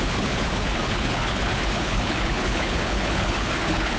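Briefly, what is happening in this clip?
Jet airliner's engines running loud as it rolls down a rain-soaked runway.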